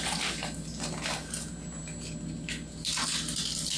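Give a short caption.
Sheets of white sulfite paper rustling and crinkling against a wall as a taped paper cloud is handled and pressed flat.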